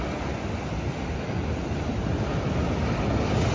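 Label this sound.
ocean waves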